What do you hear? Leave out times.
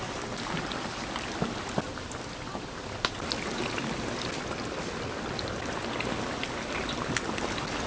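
Hot oil sizzling steadily in a deep fryer, with scattered pops and crackles.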